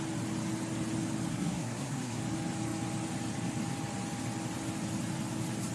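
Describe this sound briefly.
Crawler excavator's diesel engine running steadily as the machine works, a constant drone with one strong steady tone.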